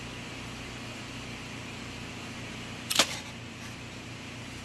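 Steady low hum of workshop machinery, with one sharp metallic clack about three seconds in as the steel gear shaft and tools are handled on a steel bench.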